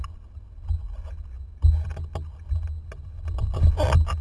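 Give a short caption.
Water splashing and rushing over a mast-mounted camera as a windsurf sail dips into the sea.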